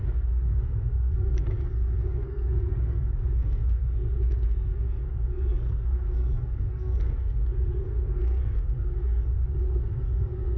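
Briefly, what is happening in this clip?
Wind buffeting the microphone of a camera on a moving bicycle: a steady low rumble.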